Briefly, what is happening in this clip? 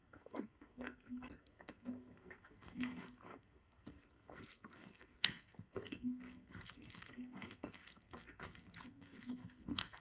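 Close-up wet chewing and biting of curried chicken gizzard and liver with rice: irregular smacking clicks of the mouth, with fingers squishing rice into the gravy.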